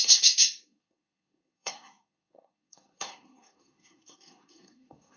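Slurping hot soup off a spoon for about the first second. Then two sharp clinks of a metal spoon against a metal bowl, about two and three seconds in, with soft eating noises after them.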